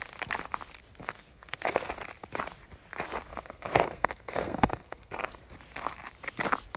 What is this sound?
Soundscapes > Nature
Footsteps in snow/ice - Takayama - Japan
Recording of footsteps at Sakurayama Hachimangu Shrine in Takayama, Japan. 16/1/25
snow, ice, nature